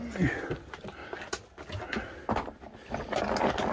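Irregular knocks and scrapes of a caver scrambling over rock in a tight cave passage, clustering near the end, with a short vocal grunt near the start.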